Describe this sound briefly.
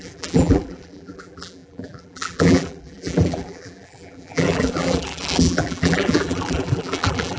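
Gloved hands slitting the packing tape on a small cardboard box with a knife and handling the box: scattered scrapes and knocks.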